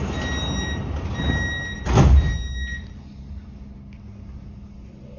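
Munich U-Bahn type C2 train's door-closing warning beeps, then the sliding doors shut with a loud thud a little over one and a half seconds in; the noise drops once they are closed.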